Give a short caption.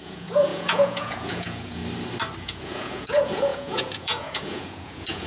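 Ratchet wrench and hand tools on a Honda TMX motorcycle's kickstarter: scattered metallic clicks and clanks at an uneven pace.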